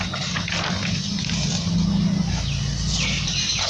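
Sheets of paper being handled and turned over, rustling in short bursts with a louder rustle near the end, over a low steady hum.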